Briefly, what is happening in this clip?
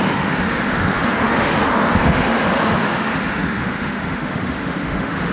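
Road traffic.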